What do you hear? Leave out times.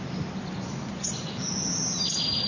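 Birdsong.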